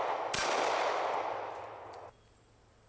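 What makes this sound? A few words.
pistol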